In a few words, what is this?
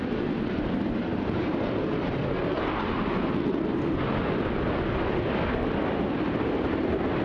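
jet aircraft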